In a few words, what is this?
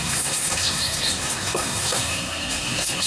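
palm leaves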